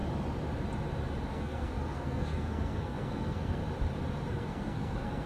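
Steady low rumble of road and traffic noise heard from inside a Toyota Aqua hybrid's cabin in slow city traffic, with a brief soft bump a little past three seconds in.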